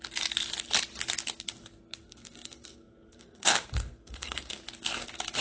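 Plastic foil trading-card pack wrapper crinkling and crackling as hands tear it open. There is a louder burst of crinkling with a soft bump about three and a half seconds in.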